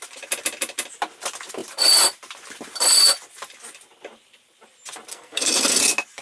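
Hydraulic floor jack lowering a car and being pulled out from under it: a string of light clicks and rattles, two short loud bursts of noise about a second apart, and a longer, louder one near the end.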